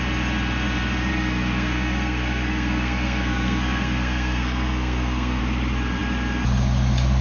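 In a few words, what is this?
tractor engine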